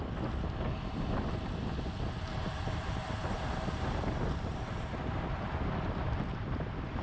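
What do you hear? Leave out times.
Heavy, steady wind buffeting the microphone of a bicycle-mounted action camera riding at speed.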